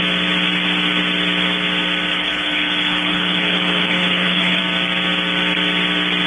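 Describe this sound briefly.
Steady electrical mains hum with a buzzy stack of even overtones over a band of hiss, from the wildlife camera's audio line.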